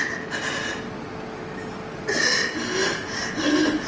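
A person crying: sniffling and sobbing breaths in short bursts, coming thicker in the second half, with brief whimpers near the end.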